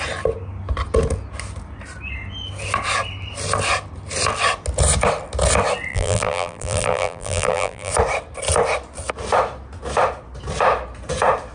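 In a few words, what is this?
knife chopping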